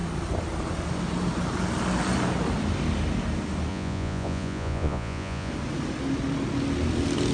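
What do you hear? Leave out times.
Engine of a moving road vehicle running, its pitch rising and falling as it speeds up and slows, with wind buffeting the microphone.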